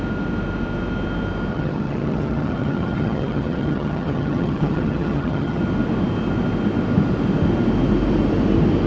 Rue Charles Domercq, Bordeaux, France - BDX Gare 02
train station
Captation : ZOOMH6